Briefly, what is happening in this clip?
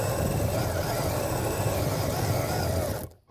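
Kyosho Blizzard SR radio-controlled snowcat's electric motor and drivetrain whining as it drives its tracks over snow and gravel.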